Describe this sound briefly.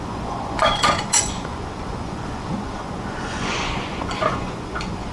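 Scattered metallic clicks and clinks of a metal mounting bracket and its hardware being worked by hand onto a mailbox post's arm.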